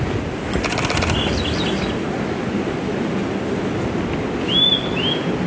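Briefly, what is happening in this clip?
Blue-and-white flycatcher singing.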